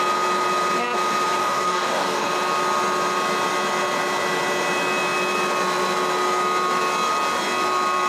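Vacuum used to suck up honey bees, running steadily with a constant motor whine.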